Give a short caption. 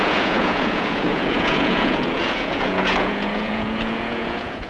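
A Pontiac car driving up and stopping at the kerb: a steady rush of engine and tyre noise that slowly fades as the car slows, with a few light clicks.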